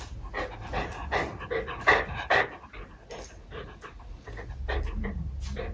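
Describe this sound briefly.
A dog panting in quick short breaths, mixed with 'hee-hee' whines, as it waits eagerly for its dinner.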